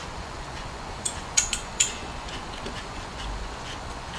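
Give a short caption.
Chopsticks and tableware clinking against plates and metal bowls.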